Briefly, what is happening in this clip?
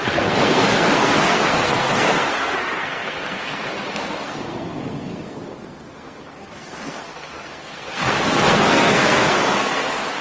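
Ocean surf breaking on a sandy beach.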